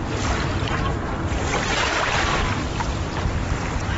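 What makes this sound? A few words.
sea waves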